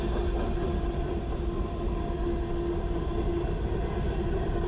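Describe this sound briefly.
Freight train cars rolling past: a steady rumble of wheels on rail, with a steady tone held throughout.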